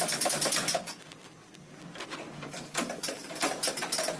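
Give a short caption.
Tom Thumb locomotive's cylinders running on compressed air on a bench test, driving the quartered axles and side rods.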